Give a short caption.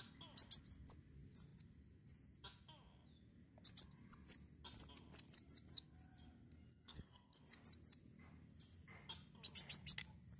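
Caged sunbird (kolibri daun) singing: a fast, continuous run of high, thin, downslurred chirps broken up by quick clusters of rapid repeated notes.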